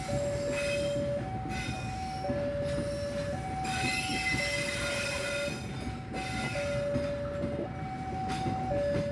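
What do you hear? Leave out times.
KAI passenger train's economy coaches rolling past close by.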